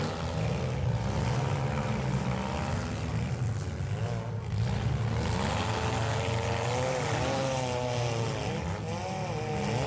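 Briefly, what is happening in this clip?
Engines of several demolition derby cars running and revving at once, their pitches rising and falling over one another above a dense low rumble.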